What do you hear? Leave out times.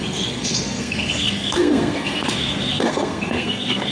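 Tennis rally on a hard court: a racket striking the ball and the ball bouncing, heard as a run of sharp knocks.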